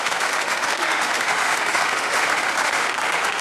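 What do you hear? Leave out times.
Members of parliament applauding: a steady round of many hands clapping.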